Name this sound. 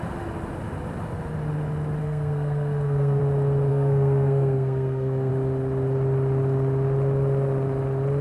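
RC airplane motor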